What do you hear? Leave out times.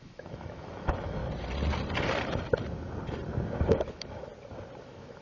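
Muffled water rushing and rumbling, picked up underwater by a camera on a line as it swings through the water.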